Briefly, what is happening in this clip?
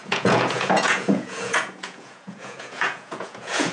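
Dishes and cutlery clattering: a string of irregular clinks and knocks.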